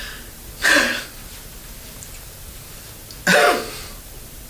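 A man's heavy breathing with two short, sharp vocal outbursts, one about a second in and a louder one about three and a half seconds in: acted gasps of distress.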